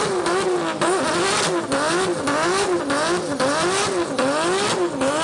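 Car engine revved hard and held high, its pitch repeatedly dipping and rising about one and a half times a second.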